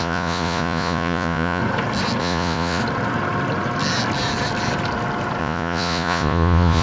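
Fishing boat with 150 hp outboard motors at sea: steady low motor hum mixed with water rushing along the hull and wind. The low rumble grows louder near the end.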